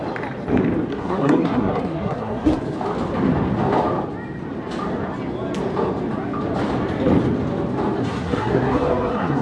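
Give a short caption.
Busy bowling alley: a steady murmur of voices with frequent short knocks and clatters of balls and pins from the lanes.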